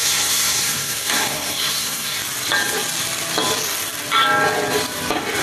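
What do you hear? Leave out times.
Chopped garlic sizzling in hot oil in a wok, stirred and scraped with a metal spatula.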